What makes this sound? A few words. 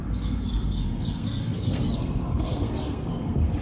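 bird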